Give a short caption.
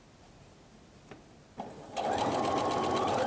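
Electric domestic sewing machine stitching in two runs.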